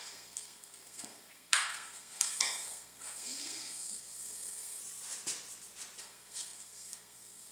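Handling noise from a soft tape measure being picked up and wrapped around a bare belly: rubbing and rustling with scattered sharp clicks, the loudest about one and a half seconds in, quieter near the end.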